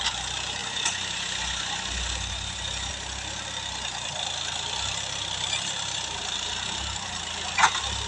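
Farm tractor's diesel engine running steadily as it pulls a cultivator through loose soil, with a few short sharp knocks, the loudest about eight seconds in.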